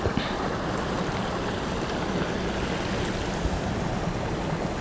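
Steady rushing noise of outdoor wind on the microphone, with no distinct events apart from one faint tap about half a second in.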